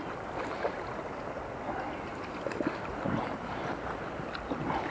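River current running, a steady even rush of water, with a few faint small clicks.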